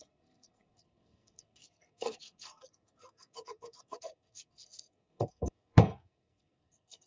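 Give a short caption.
Carpenter's pencil scratching on a sheet of paper lying on a metal workbench, in short strokes with ticks and taps.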